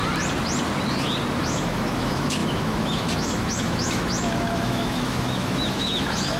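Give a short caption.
Small birds chirping.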